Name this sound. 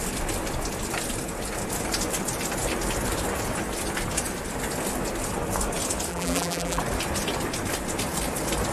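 rain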